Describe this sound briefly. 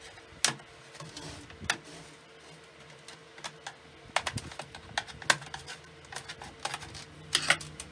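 Irregular clicks and knocks of a plastic LCD monitor housing being handled and turned over on a wooden workbench, with a faint steady hum underneath.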